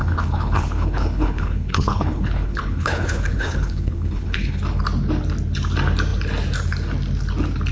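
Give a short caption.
Close-miked mouth sounds of a person eating rice with baby squid by hand: steady chewing with many small wet clicks and smacks, over a faint steady low hum.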